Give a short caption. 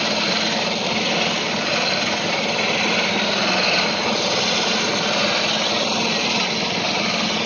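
Electric motor of a kite-string (manja) winding machine running steadily with a hum, spinning the spool as the thread is wound off a large reel.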